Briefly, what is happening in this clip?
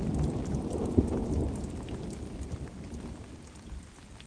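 Rain falling with a low rumble of thunder.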